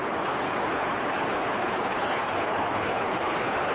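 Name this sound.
running water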